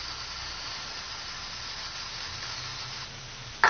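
Aerosol spray paint can hissing steadily as it sprays black paint over a stencil onto paper, with a short, louder burst near the end before the sound cuts off.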